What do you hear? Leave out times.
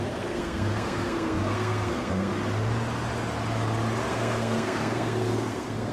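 Engine of a big rig truck running with a steady, loud low drone as the truck pulls past close by.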